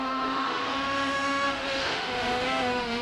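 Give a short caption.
Peugeot 306 Maxi rally car's four-cylinder engine revving hard on full throttle, its pitch climbing and dropping back again and again through gear changes and lifts for corners.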